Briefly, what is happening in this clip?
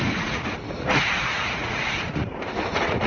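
Wind buffeting the microphone of a high-power rocket's onboard camera: a rough rushing noise that swells and drops in irregular gusts.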